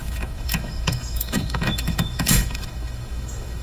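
Plastic push clip being pried out of a 2018 Dodge Charger's cowl panel: scattered small clicks, scrapes and short plastic squeaks, then one sharp loud snap about two and a half seconds in as the clip lets go.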